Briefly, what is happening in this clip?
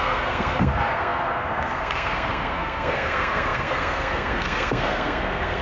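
Ice hockey play in a rink.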